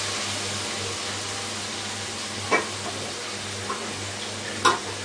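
Potato and green-bean sabzi sizzling steadily in oil in an iron karahi, a constant hiss. Two sharp clicks sound, one near the middle and one near the end, followed by a small knock.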